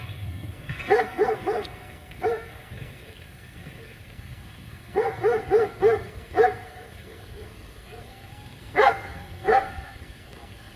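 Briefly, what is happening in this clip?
A dog barking in short runs of one to five barks.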